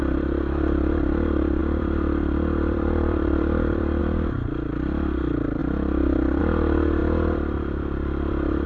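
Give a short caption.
Dirt bike engine running under steady throttle while climbing a rocky single-track trail, with the bike rattling over stones.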